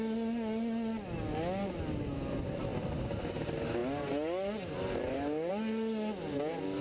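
Automatic cross scooter engine at racing revs, held at a steady high pitch, then dropping and climbing again twice as the throttle is eased and reopened, over a constant rush of wind noise.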